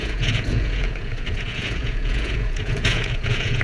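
KTM 200 EXC's single-cylinder two-stroke engine running as the trail bike rides over a rough grass-and-stone track, with uneven surges of wind noise on the microphone.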